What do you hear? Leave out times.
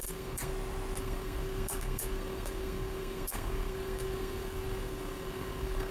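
TIG welder tacking thin steel body sheet.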